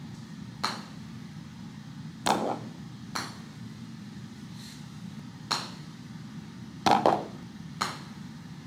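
A putter striking golf balls on carpet: about seven short, sharp clicks spaced a second or so apart, the loudest a quick pair about seven seconds in.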